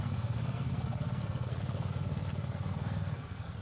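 A motorcycle engine running with a low, rapid pulsing, growing quieter a little after three seconds in.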